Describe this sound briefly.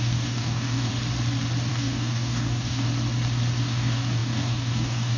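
Beef steak pieces sizzling steadily in a frying pan, over a constant low hum that is the loudest part of the sound. A few faint clicks come from the tongs and scissors.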